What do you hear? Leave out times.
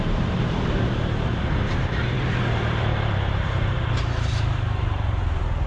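Honda Super Cub C125's single-cylinder four-stroke engine and exhaust running steadily while riding.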